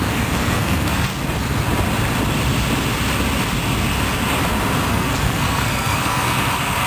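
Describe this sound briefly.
Canadian Pacific double-stack intermodal freight train rolling past, its wheels on the rails making a steady rumble and clatter under the container well cars.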